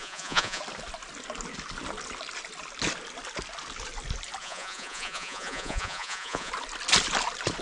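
Steady running water from a stream, with scattered short knocks and clicks, the loudest about seven seconds in.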